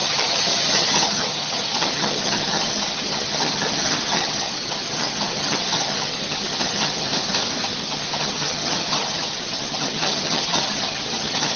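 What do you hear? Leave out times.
Mumbai suburban local electric train running past.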